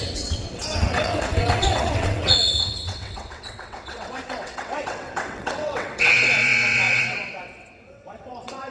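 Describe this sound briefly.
Basketball dribbling and sneaker squeaks on a hardwood gym floor, with voices around the court.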